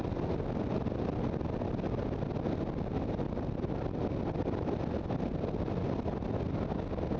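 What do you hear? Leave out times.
Steady wind rush on the microphone of a motorcycle cruising at road speed, with the bike's engine and road noise underneath. It is unchanging throughout.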